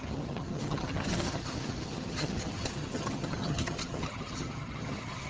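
Irregular knocks, clatter and scraping over a steady rushing noise, with wind buffeting the microphone, typical of an action camera on a dirt bike in rough terrain.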